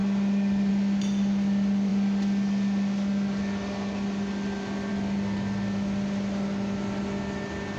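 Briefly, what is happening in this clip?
Kawasaki K3V112S hydraulic pump running under test.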